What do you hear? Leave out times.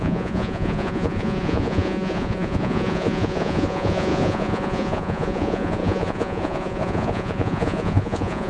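Wind rushing over the microphone throughout.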